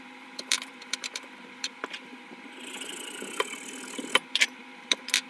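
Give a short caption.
Small wooden pieces being handled, fitted together and set down on a desk, making scattered light clicks and taps over a steady background hum.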